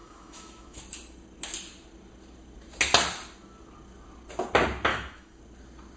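A kitchen knife and utensils clicking and knocking on a plastic cutting board: a few light clicks, then two louder sharp knocks, the first about three seconds in and the second about five seconds in.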